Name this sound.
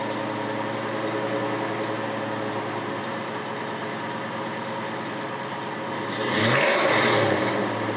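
car engine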